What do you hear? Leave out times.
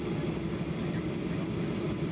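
Boeing 737 jet engines running at taxi power: a steady, loud rumble with a thin, high whine over it.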